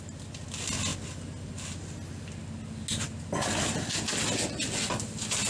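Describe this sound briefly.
Fishing-net meshes being cut one by one with a utility knife: short sharp snicks with gaps between them.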